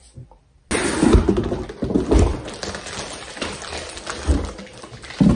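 Handling noise from unpacking a cardboard box of shrink-wrapped drink cans: irregular knocks, taps and rustling. It starts about a second in, after a brief silence.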